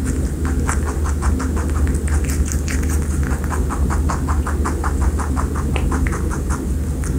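Baby rabbit chewing a chopped vegetable salad of lettuce, carrot and watermelon close to the microphone: a fast, even run of small crunches, about five or six a second, faint over a low steady hum.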